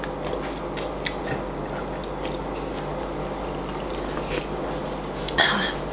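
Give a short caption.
Close-up mouth sounds of eating fried crab rangoon: crisp bites and chewing with scattered small clicks and crackles.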